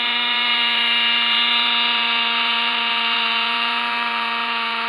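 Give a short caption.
O.S. .28 two-stroke glow-fuel engine of a 1980 GMP Cricket model helicopter running at steady hovering speed, a constant buzzing whine with rotor noise.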